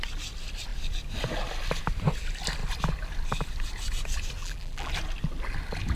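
Water sloshing and splashing, with scattered small splashes and drips throughout.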